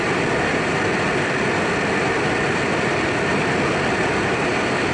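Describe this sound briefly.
A 500,000 BTU torch burning steadily: a loud, even rush of flame that holds without a break.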